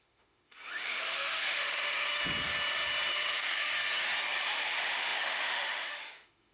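Dyson Airwrap-style hot air styler (a dupe) running with its blow-dryer attachment. The motor spins up with a rising whine about a second in, then blows steadily, a whine over the rush of air, and winds down near the end. A brief low rumble comes about two and a half seconds in.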